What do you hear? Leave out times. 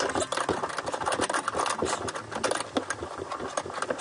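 Pliers gripping and turning a brass threaded adapter as it is tightened onto a washing machine shut-off valve: irregular metal clicks and scrapes.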